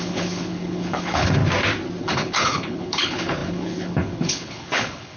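A series of light knocks and clinks as a plate is handled and a kitchen cupboard door is pushed shut.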